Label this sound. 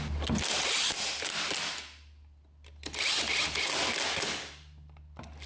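hand tools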